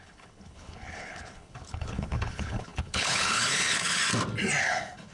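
Cordless drill-driver running in one burst of about a second, starting about three seconds in, its whine wavering in pitch, as it drives a screw to fasten a pipe bracket under the bus floor.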